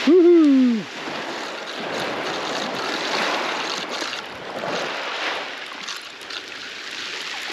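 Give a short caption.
Small waves breaking and washing over a shingle beach.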